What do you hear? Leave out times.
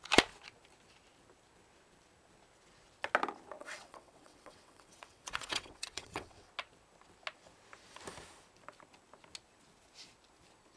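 A dog working a wooden puzzle board with nose and paw, knocking and sliding its wooden blocks and pegs: irregular clusters of sharp wooden clicks and clatter with short quiet gaps.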